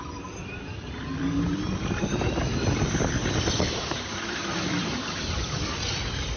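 Test Track ride vehicle moving through a dark show scene, mixed with the ride's onboard soundtrack effects: sweeping tones that rise and fall over a whooshing noise, loudest around the middle.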